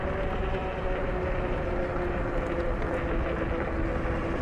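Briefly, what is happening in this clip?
Electric bike motor whining at a steady pitch that sags slightly as it cruises, under heavy wind rumble on the microphone.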